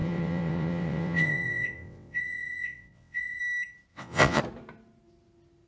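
Microwave oven running with a low hum that winds down and stops as its timer runs out, then three long beeps about a second apart signalling the end of the cycle. The door latch then clunks as the door is opened.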